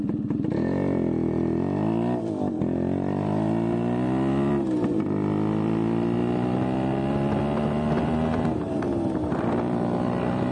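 Yamaha RX two-stroke single-cylinder motorcycle accelerating with the baffle (dB killer) pulled out of its cut muffler; the engine note climbs and drops back three times as the rider shifts up through the gears, then climbs again.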